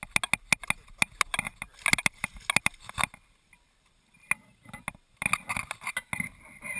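Kayak paddle strokes: the blade splashing in the river with a rapid clatter of sharp knocks and clicks, in two busy stretches with a short lull in the middle.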